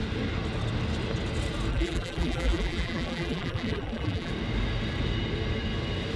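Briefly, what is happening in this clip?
Container wagons of a freight train rolling past close by on the rails: a steady, loud rumble with thin steady tones running through it.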